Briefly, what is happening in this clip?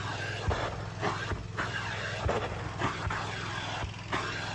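Carpet-cleaning extraction machine running: a steady low motor hum under a loud rushing hiss of spray and suction, which surges and dips in repeated strokes of the wand.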